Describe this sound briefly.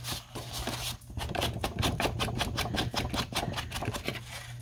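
Ink blending tool scrubbed in quick, repeated strokes against the edge of a kraft-paper page to distress the edge with ink.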